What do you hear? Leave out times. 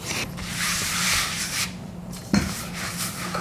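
Wooden rolling pin rolling a thin sheet of noodle dough wrapped around it on a floured wooden board: soft, faint rubbing and rolling on and off.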